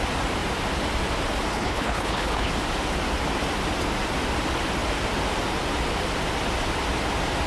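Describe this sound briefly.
Fast-flowing stream rushing over rocks in whitewater rapids: a steady, even roar of running water.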